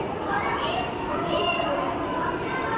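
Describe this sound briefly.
Children chattering and calling out, several voices overlapping.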